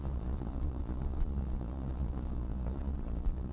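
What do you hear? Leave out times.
Steady low rumble of a car's engine and tyres heard from inside the cabin while driving slowly through town streets.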